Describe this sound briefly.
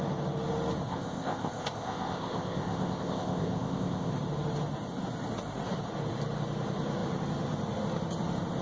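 Semi-truck's diesel engine running steadily with road noise, heard from inside the cab while driving.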